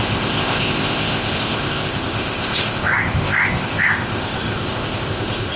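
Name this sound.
bird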